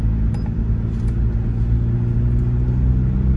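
V8 engine idling, heard from inside the cab, a steady low rumble whose pitch rises slightly near the end, with a couple of faint clicks.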